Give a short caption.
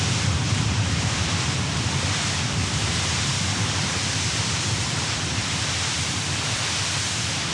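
Steady rushing wind and water noise with a low rumble underneath: a motor launch running through choppy, wind-whipped river water.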